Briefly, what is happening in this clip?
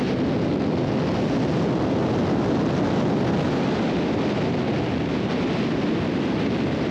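Yamaha FZ1 motorcycle's inline-four engine running steadily at high road speed, about 165 km/h, under heavy wind rushing over the microphone. The wind noise is louder than the engine note.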